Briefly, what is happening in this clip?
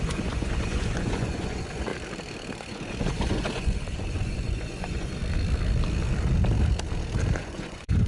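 Mountain bike riding down a rocky singletrack trail: an uneven low rumble from the tyres that swells and fades, with many small rattles and knocks from the bike over stones.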